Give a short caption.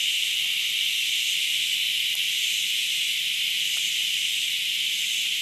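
Cicadas calling in chorus: a steady, high-pitched buzz.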